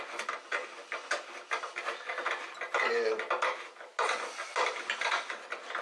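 A hand driver working a screw into a metal light-fixture housing: irregular small metal clicks, taps and scrapes, several a second.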